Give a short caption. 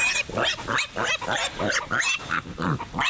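Kunekune piglets giving a rapid run of short grunts and high squeals as they are pulled out of a wire crate.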